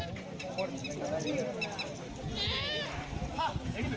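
Voices of players and spectators at a kabaddi match: the raider's chant and shouting, with a shrill warbling cry about two and a half seconds in and a short loud shout near the end.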